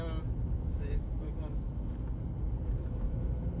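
Steady low rumble of a moving pickup truck heard from inside the cab: engine and road noise.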